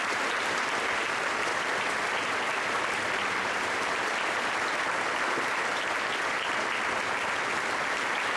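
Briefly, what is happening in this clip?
A large audience applauding.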